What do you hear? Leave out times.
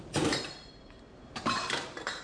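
Sharp knocks and clatter of food-prep utensils and containers as hot dogs are assembled at a vendor's stand.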